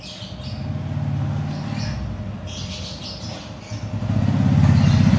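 A motor vehicle's engine running, its low pulsing note growing louder over the last second and a half. Faint bird chirps come about three seconds in.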